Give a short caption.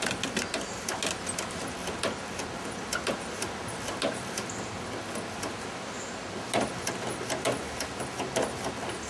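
Small hand-operated pump being stroked to pressurize a water-filled one-litre soda bottle, giving a string of irregular sharp clicks and knocks from its handle and valve.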